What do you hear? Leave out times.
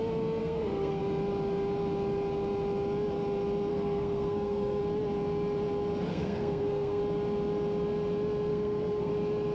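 Kawasaki Ninja ZX-10R superbike's inline-four engine at full throttle, a loud steady high note over wind rush.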